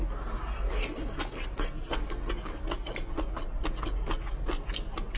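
Close-miked chewing of a roe-topped shrimp: a bite about a second in, then wet mouth clicks at about three to four a second as the shrimp and the flying-fish roe are chewed.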